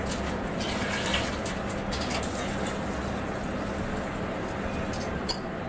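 Pot of water with marinated chicken heating on the stove: a steady hiss with scattered small pops and crackles, and one sharp click about five and a half seconds in.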